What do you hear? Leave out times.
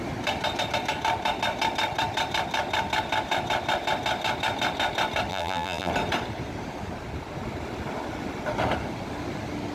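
Excavator-mounted hydraulic rock breaker hammering on river rock in two long runs of rapid, even blows, with the excavator's diesel engine running between them. Single knocks come between and after the runs.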